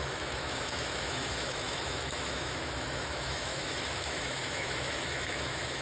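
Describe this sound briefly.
Baby squid and butter sizzling steadily in a hot nonstick pan, an even frying hiss, with a couple of brief clicks.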